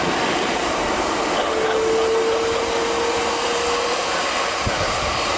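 Heavy rain and wind hitting an umbrella held over the microphone, mixed with the steady sound of an Airbus A330's jet engines on the wet runway. A steady tone sounds for a couple of seconds midway, and there is a single knock near the end.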